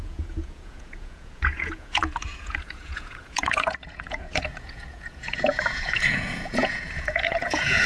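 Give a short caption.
Water heard through a GoPro held underwater: muffled gurgling and sloshing against the camera housing.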